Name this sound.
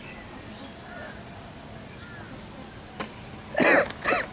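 cough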